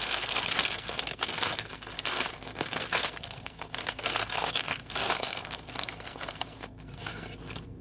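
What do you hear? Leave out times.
Foil-lined paper corn dog sleeve crinkling and crackling as it is handled and torn open by hand, in long stretches of dense rustling over a faint steady low hum.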